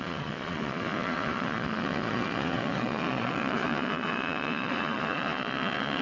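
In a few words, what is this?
jet engine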